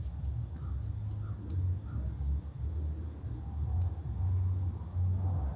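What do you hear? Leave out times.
Steady, high-pitched drone of an insect chorus over an uneven low rumble.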